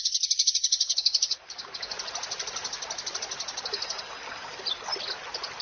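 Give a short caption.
Eurasian tree sparrows chirping in a dense, rapid chatter.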